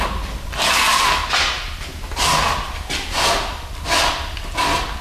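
A hand sheet metal brake clunks once at the start, then the sheet-metal duct connector scrapes and rattles in about five short bursts as the piece is shifted and bent in the brake.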